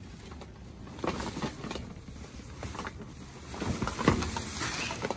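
Plastic bags and cardboard boxes rustling and crinkling as trash is rummaged through by hand, with scattered knocks. It picks up about a second in and is loudest around four seconds in.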